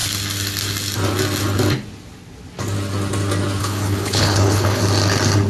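Electric arc welding on a steel rolling-shutter pipe: the arc crackles and buzzes over a steady low hum, in two runs, one of about two seconds, then after a pause of about a second another of about three seconds.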